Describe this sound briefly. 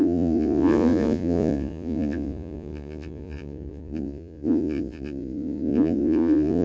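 Dirt bike engine ridden hard on a trail, revving up and dropping back again and again as the throttle is opened and shut, with a few sharp knocks from the bike along the way.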